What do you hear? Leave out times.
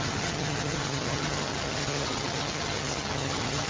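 Ocean surf breaking and washing up the beach: a continuous rush of waves that swells and eases.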